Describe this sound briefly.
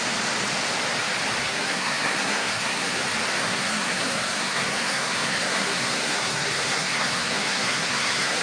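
Steady, even rushing noise of the outdoors, holding the same level throughout with no breaks, gusts or distinct events.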